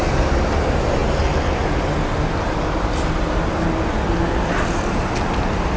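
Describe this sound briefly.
Steady road traffic noise, a continuous low rumble of passing cars.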